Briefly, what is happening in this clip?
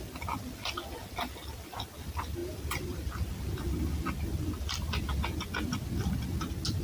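Chewing and eating sounds from a mouthful of fish curry and rice, with many sharp, irregular wet clicks and smacks over continuous low chewing noise.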